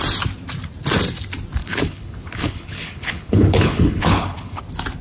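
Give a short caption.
Glossy slime being peeled out of a plastic tray, stretched and pressed by hand.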